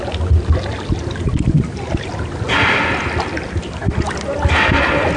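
Floodwater splashing and sloshing close by, with two longer swishing splashes about two seconds apart in the second half, and a few low knocks and bumps before them.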